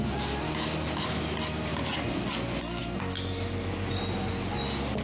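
Wooden rolling pin rolling thin dough over a bamboo board, a rough rolling sound with irregular light knocks of the pin and hands against the board.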